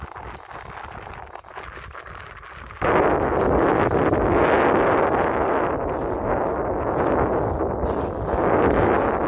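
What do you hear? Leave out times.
Water splashing as a German shepherd swims and wades in shallow sea water, mixed with wind on the microphone.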